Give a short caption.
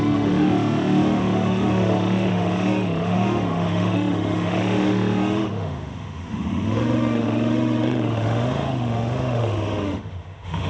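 A small pickup mud truck's engine revving hard as it plows through deep mud.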